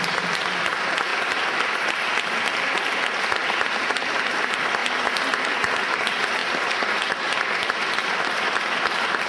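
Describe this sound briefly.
Audience applauding: a long, steady round of clapping.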